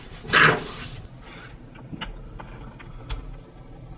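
A small screwdriver working the screws of a laptop's bottom panel, making a few light clicks and scrapes. There is a louder, brief handling sound about half a second in.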